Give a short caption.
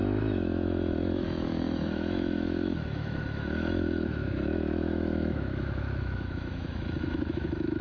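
Dirt bike engine heard from the rider's seat, revving up and down as it accelerates, shifts and backs off.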